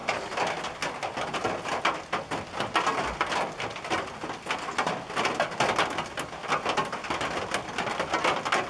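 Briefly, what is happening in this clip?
Rain drumming steadily on a tin roof, a dense even patter of drops on the metal with no letup.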